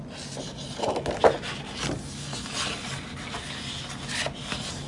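Sheets of patterned scrapbook paper being handled and turned over, rustling and sliding against one another in irregular bursts, with one sharper rustle about one and a half seconds in.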